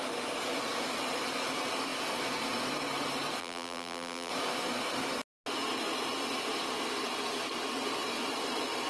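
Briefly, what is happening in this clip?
Steady rushing roar of large aluminium biryani pots cooking over high heat, the rice water at a rolling boil.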